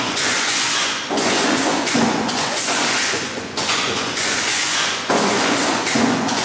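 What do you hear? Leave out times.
Gossamer TE-700W tray erector running, folding corrugated cardboard blanks into P84-style trays: a fast, continuous clatter of knocks and taps from the forming mechanism.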